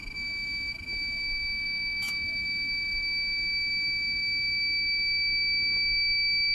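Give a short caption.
SkyWall 100 net launcher's SmartScope targeting tone: quick beeps that settle into one steady high tone while it tracks a drone.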